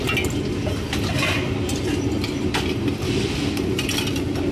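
Metal utensils and bowls clinking now and then at a street hawker's noodle stall, over a steady low rumble.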